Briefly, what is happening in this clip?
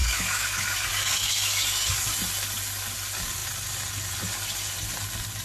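Flour-coated plaice fillets sizzling steadily as they shallow-fry in olive oil in a stainless steel pan.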